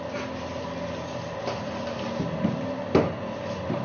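Heavy carved rosewood daybed parts being handled and fitted together, with a single sharp wooden knock about three seconds in as a piece is set into place.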